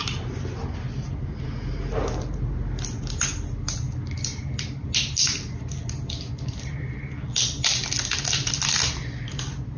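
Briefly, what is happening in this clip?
Hands handling AA batteries and fitting them into the plastic battery compartment of a Dell MS700 travel mouse: scattered small clicks and taps.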